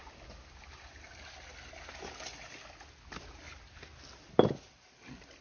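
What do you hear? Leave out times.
Soft water sounds of a swimmer moving face-down through a shallow river pool: light splashing and trickling.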